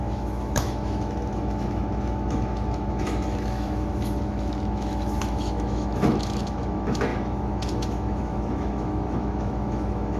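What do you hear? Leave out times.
Steady hum with several fixed tones from the machinery of a Sanyo refrigerated display case running. A few knocks and clicks come from its lower cover panel being handled and screwed back on.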